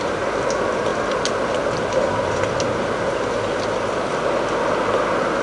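Steady outdoor noise hiss with a few faint, light ticks scattered through it.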